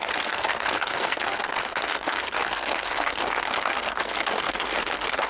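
A large crowd clapping their hands together, many overlapping claps forming a dense, steady patter.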